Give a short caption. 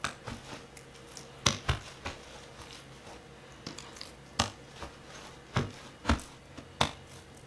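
Paper towels pressed and dabbed onto raw chicken thighs in a tray: irregular sharp taps and soft paper crinkling, with a faint steady hum underneath.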